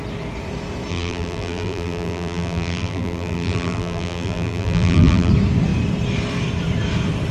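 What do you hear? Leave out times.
Steady outdoor city rumble of distant traffic or an engine.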